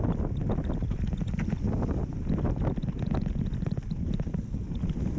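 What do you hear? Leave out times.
Wind buffeting the microphone over the rumble and rattle of a mountain bike riding fast down a rough dirt trail, with frequent short clattering knocks as it goes over bumps.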